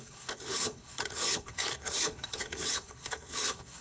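Nicholson flat file stroked by hand across the teeth of a metal PURE juicer cutter held in a vise, re-sharpening the cutting corners: a steady run of rasping file strokes, about one and a half a second.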